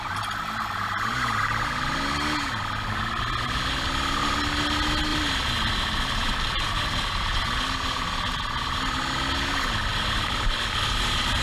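Motorcycle engine at speed, its pitch rising and falling several times as the rider accelerates and backs off, over constant road and wind noise.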